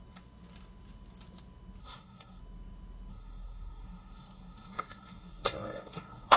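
Light clicks, taps and scrapes of trading cards and rigid plastic top loaders being handled, a card slid into a top loader. Near the end there is a short voice sound, then a sharp plastic clack, the loudest sound, as a top loader is set down on the stack.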